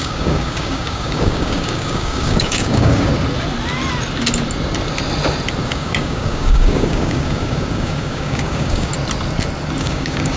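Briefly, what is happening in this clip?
Scattered small metallic clicks and taps of a screwdriver and small screws at a 3D printer's print-head fan shroud as the fan screws are taken out, over a faint steady tone.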